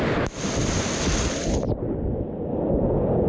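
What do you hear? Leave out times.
Whitewater rapids rushing and splashing around a kayak heard close up, a dense low rumble of churning water.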